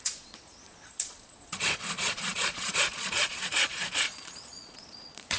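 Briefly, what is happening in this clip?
Wood being cut by hand with a cutting tool. A few sharp knocks come first.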